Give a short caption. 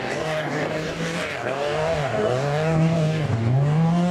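Off-road race vehicle's engine revving hard as it drives through deep mud.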